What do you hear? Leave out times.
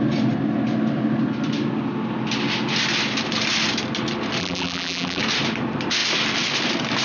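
Aluminum foil crinkling and rustling in a run of bursts as smoked tri-tip is laid on it.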